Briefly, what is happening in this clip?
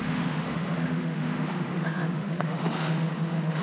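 Lakeshore ambience: light wind on the microphone over a steady low hum, with a few faint ticks.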